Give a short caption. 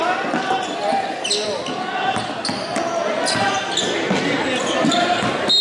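Basketball game in a school gym: a ball bouncing on the hardwood floor amid players' and spectators' voices.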